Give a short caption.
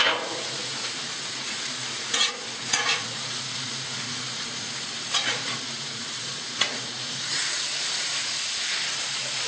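Sliced chicken sizzling on a hot Blackstone steel flat-top griddle, with a metal spatula clacking sharply against the griddle top now and then as it chops up the chicken.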